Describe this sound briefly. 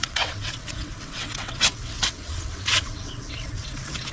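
Banana fibres rustling and crackling as they are handled and laid into a woven basket, with a few sharp crackles spread through, over a low steady rumble.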